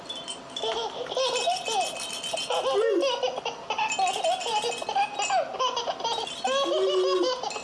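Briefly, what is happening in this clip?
A woman laughing in bursts while a plush baby rattle toy is shaken, its chime jingling a few times in between.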